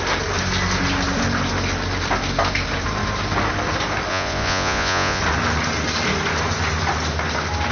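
Steady rain falling on a corrugated tin roof, an even, unbroken hiss of drops.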